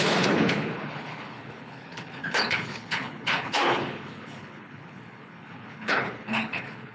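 A short, loud burst of hiss fading over about a second, then a string of sharp metallic knocks and clacks from the parked M809 5-ton military truck, about eight in all, some in quick pairs.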